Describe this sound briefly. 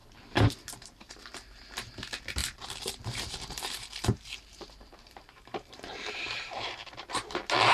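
Cardboard product box being cut and torn open and handled, with tearing and crinkling of the packaging and several sharp knocks.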